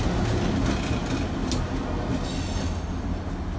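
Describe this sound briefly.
EMD GP11 helper diesel locomotives passing and pulling away, with a steady low engine rumble and wheels clicking over rail joints.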